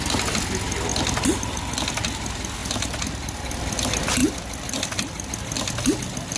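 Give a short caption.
Hand-built ten-cycle engine, pieced together from Briggs & Stratton, air-compressor and Volkswagen parts, running slowly under a steady mechanical clatter.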